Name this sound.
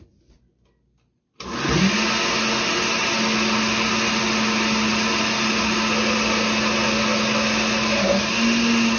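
blender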